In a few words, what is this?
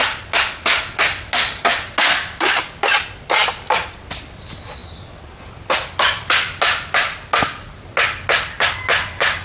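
impacts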